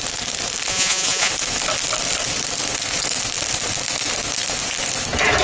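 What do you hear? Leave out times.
Rice-and-egg galette frying in olive oil in a nonstick pan over medium heat: a steady sizzle with many small crackling pops, while a silicone spatula pushes and shapes it into a round.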